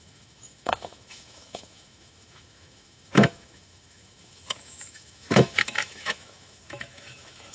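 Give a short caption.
Hard knocks of rock and wood as stones are packed by hand around the base of a wooden gate post.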